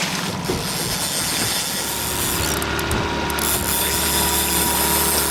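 Fishing reel's ratchet clicking fast and steadily while a hooked chinook salmon pulls against the bent rod.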